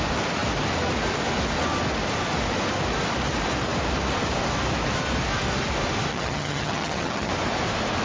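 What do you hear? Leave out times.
Steady rushing of whitewater from river falls and rapids, a loud even hiss of water pouring over rock, unbroken throughout.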